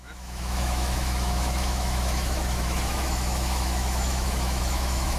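Loaded log truck's diesel engine running steadily, a loud low drone heard from inside the cab, fading in over the first second.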